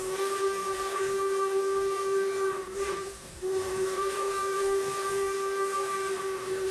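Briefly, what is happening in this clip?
Steam whistle of Norfolk & Western 4-8-0 No. 475 blowing three blasts, each longer than the last, over a steady hiss of escaping steam.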